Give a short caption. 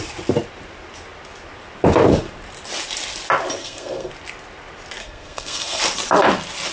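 Unpacking a plastic-wrapped ceramic wax warmer from a cardboard box: scattered knocks and clinks of the pieces on the table, with plastic wrap and cardboard rustling.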